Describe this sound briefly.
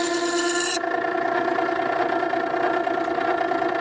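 Makita 9820 electric water-stone sharpener's motor running with a steady hum.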